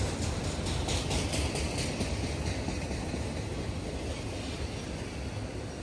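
Enclosed autorack freight cars rolling past: a steady low rumble of steel wheels on rail, with a quick run of wheel clicks about a half to two and a half seconds in.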